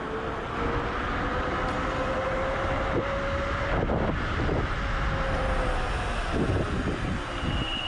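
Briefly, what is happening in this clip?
Wolf Warrior dual-motor electric scooter's motors whining as it rides.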